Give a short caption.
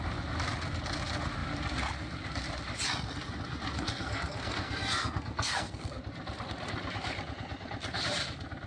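Engine-driven portable drum concrete mixer running steadily, its rotating drum churning wet concrete.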